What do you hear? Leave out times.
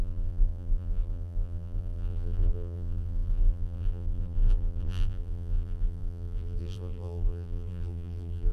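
Car driving on snowy, rutted streets, heard from inside the cabin: a steady low rumble of engine and road noise, with the engine note drifting slowly up and down as speed changes. Scattered sharp knocks and rattles, as from bumps in the rutted snow, are also heard.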